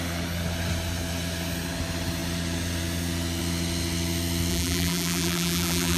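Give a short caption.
Align T-Rex 550X electric RC helicopter in flight: the steady whir of its rotor blades and brushless motor.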